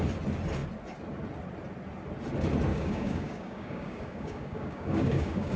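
Low road rumble of an electric sleeper bus rolling along, tyres and body noise heard from inside the cabin, swelling louder at the start, about halfway through and near the end.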